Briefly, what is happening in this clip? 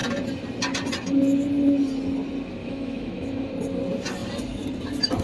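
Kobelco SK200 excavator's diesel engine and hydraulics droning steadily, heard from inside the cab as the machine swings and digs. A few sharp clanks and rattles break in over the drone.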